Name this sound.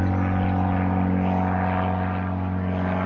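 airplane engine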